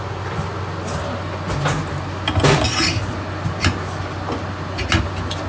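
A metal braided faucet hose being fed into a kitchen faucet spout, knocking and clinking against the metal a few times, loudest about three seconds in.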